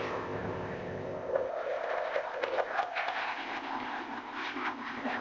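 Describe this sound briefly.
F-16 fighter's jet engine running in afterburner through the takeoff and climb-out, a loud steady roar.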